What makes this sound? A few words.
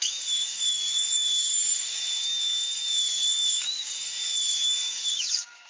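belt sander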